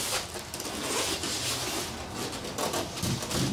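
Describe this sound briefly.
Polystyrene foam packing tray rubbing and scraping as it is lifted off the box, in a few bursts.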